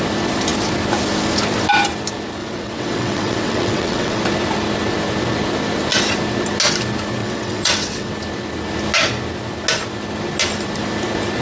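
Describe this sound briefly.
Metal spoon knocking and clinking against a stainless steel pot while stirring fried chicken pieces into sauce.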